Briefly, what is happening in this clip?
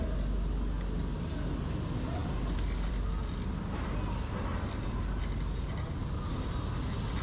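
Car ferry's engines running with a loud, steady drone and deep rumble, the noise of the lower deck while under way.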